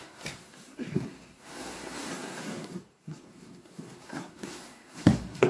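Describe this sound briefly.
Cardboard packaging handled by hand: flaps pulled open with rustling and scraping, and irregular knocks and thuds as the boxed car stereo is lifted out and put down.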